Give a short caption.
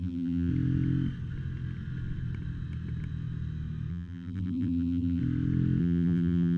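Mutt Akita motorcycle's single-cylinder engine running through town, accelerating with rising revs several times and easing back to a lower steady run between pulls.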